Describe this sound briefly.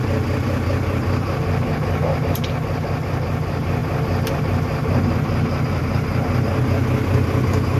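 Mercedes-Benz Econic garbage truck engine being started: a steady high beep sounds first.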